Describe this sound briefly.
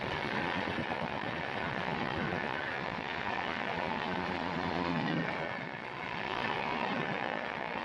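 A diesel-hauled express train passing at speed.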